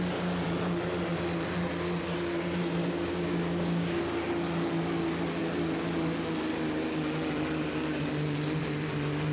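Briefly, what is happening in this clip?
Mack semi tractor's diesel engine running flat out under load as it pulls a weight-transfer sled, black smoke pouring from the stack.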